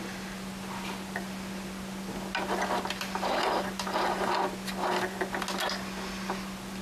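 Small clicks, taps and rustles from hands working at the bobbin area of a small plastic desktop sewing machine and drawing out the bobbin thread, bunched between about two and a half and five and a half seconds in, over a steady low hum.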